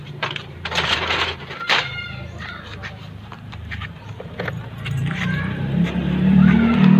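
Light metallic clinks and jingling, with one ringing clink about two seconds in. Then a motor vehicle's engine hum swells steadily louder over the last few seconds.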